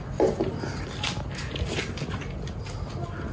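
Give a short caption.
Dogs snapping up treats and a miniature pinscher nosing into a paper cup on a wooden deck.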